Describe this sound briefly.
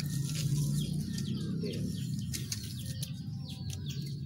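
Chickens clucking faintly in the background over a steady low rumble, with a few light clicks.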